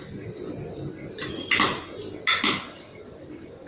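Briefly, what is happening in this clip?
Spoon clicking and scraping against a bowl as a chopped vegetable salad is mixed: about ten irregular clicks with softer stirring between them.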